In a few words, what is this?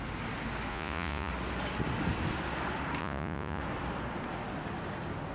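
traffic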